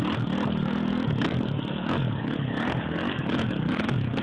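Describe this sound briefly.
Single-cylinder four-stroke off-road engines of an ATV and a dirt bike revving hard through power slides on loose dirt, with many sharp clicks over the engine sound.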